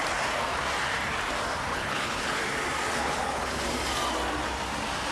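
Steady road traffic noise of passing cars, with a low rumble throughout.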